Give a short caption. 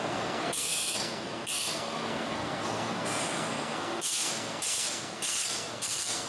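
Compressed air hissing from the air system of a vintage New York City subway train standing at the platform: a few irregular puffs.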